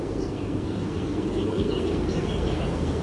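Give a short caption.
Outdoor ambience.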